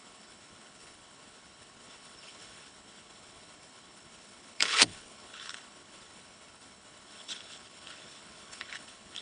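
Hazel sapling flatbow, 45 lb at 27 inches, shot once: a sharp double crack of the string's release about five seconds in, followed by a few faint clicks near the end.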